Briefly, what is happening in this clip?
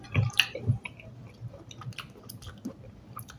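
Close-miked eating sounds: chewing, lip smacks and crunching as fried tilapia and rice, eaten by hand, are chewed, heard as many short wet clicks and crackles.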